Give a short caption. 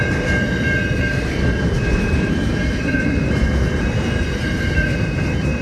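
Long intermodal container freight train rolling past at speed, its wagon wheels rumbling and clattering on the rails.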